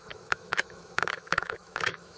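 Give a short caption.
Bicycle clattering and rattling as it rides over a gritty, mud-covered street, with tyres crunching over a steady whirr.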